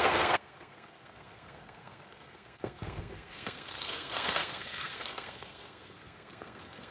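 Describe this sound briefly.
Thunderstorm.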